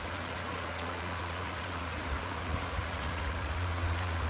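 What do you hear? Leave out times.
Running water of the partly frozen Beatton River, a steady rush as it flows past rocks and shore ice.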